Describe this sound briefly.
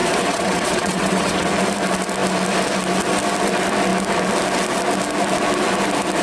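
Stick (shielded metal arc) welding arc burning steadily as a flux-coated electrode lays a horizontal 2G groove weld: a continuous crackle and sizzle with a steady hum beneath it.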